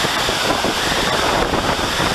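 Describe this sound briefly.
Water rushing through an enclosed tube water slide as a rider's inner tube slides down it, a steady loud rush.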